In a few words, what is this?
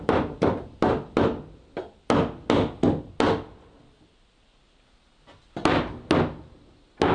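hammer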